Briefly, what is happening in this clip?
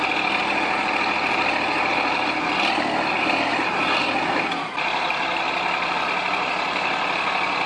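Chetra crawler bulldozer's diesel engine running hard as the machine crawls over broken ice and rock.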